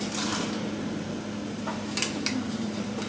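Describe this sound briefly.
Kitchen clatter.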